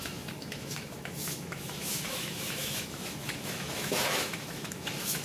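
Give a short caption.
A domestic cat eating chicken and chicken juice from a bowl: a steady run of small clicks from its chewing and lapping.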